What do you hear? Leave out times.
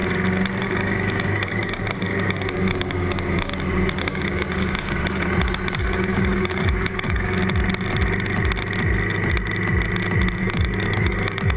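Trail motorcycle engine running at a steady cruise on a dirt track, with wind rush over a camera mounted by the front mudguard.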